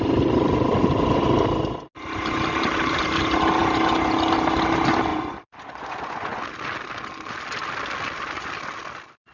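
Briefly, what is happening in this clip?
A vehicle engine running, with road or wind noise, heard as four short shots joined by abrupt cuts.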